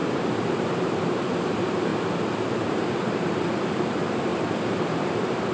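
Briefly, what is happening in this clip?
Steady, loud rushing noise with an even hum underneath from a standing NJ Transit bilevel train at the platform, its onboard equipment running while the train waits.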